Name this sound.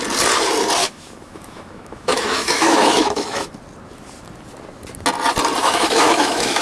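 snow shovel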